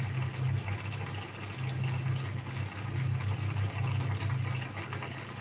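Egg curry gravy simmering in a frying pan, bubbling and popping steadily, with a low hum underneath that swells and dips.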